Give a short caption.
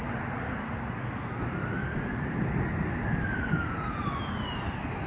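Emergency vehicle siren wailing.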